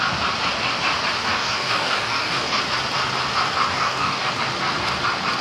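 Several model trains running on the layout: the steady whirr of their small electric motors with a light, even clicking of wheels over the rail joints.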